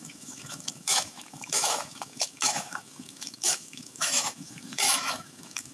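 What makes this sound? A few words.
rooster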